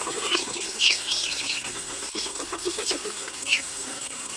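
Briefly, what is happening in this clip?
Several wild birds calling: a constant run of short, quick high chirps.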